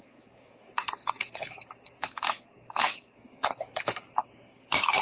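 An irregular run of sharp clicks and taps, as from small hard tools being handled and set down on a watchmaker's bench. They come in clusters, starting about half a second in.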